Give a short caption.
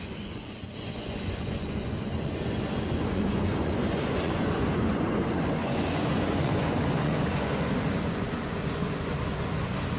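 Double-stack intermodal well cars rolling past at close range: steady wheel-on-rail rumble and clacking over rail joints, with a thin high squeal from the wheels now and then.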